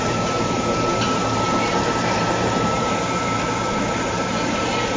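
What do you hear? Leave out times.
Steady restaurant din at a tabletop grill: a low, even rumble with faint murmured voices and a thin steady high-pitched tone.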